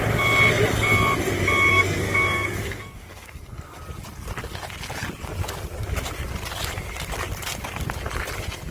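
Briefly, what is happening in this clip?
Shuttle bus engine running.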